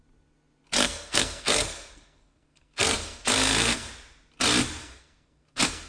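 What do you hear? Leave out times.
DeWalt impact driver with a flexible extension and T30 Torx bit hammering in short bursts as it snugs down the fasteners of snowmobile track stud backer plates.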